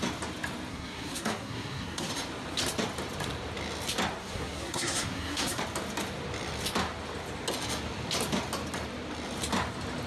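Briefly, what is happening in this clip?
Hinge joint field fence machine running.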